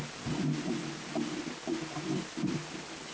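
Muffled, indistinct low voice murmuring in a room, with a couple of soft low knocks near the end.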